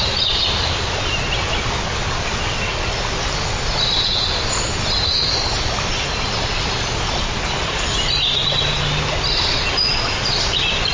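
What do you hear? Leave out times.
Countryside ambience: a steady background hiss with birds chirping and calling on and off, short high calls coming in clusters.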